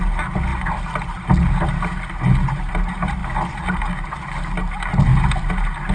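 Water splashing and rushing along an outrigger canoe's hull as the crew paddles, swelling about once a second with the strokes, with wind buffeting the microphone.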